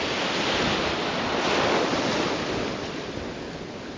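Shallow surf washing in and a small wave breaking close by, swelling over the first couple of seconds and easing off after, with wind buffeting the microphone.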